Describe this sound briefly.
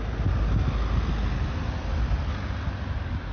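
Road traffic ambience: a steady low rumble with a hiss of passing vehicles.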